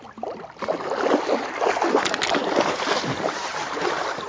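Water splashing as a hooked carp thrashes at the surface and is drawn into a landing net, starting about a second in.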